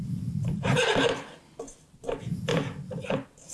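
Wooden spoon stirring and scraping sugar-coated almonds around a pan, the sugar coating gone crumbly as the candied almonds near the end of cooking. Irregular rasping strokes, the loudest about half a second in.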